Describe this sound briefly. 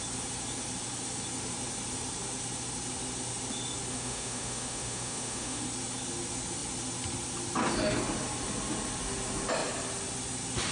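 Daewoo DMV-500 vertical machining center making an automatic tool change over the steady hiss of the running machine: a few short knocks.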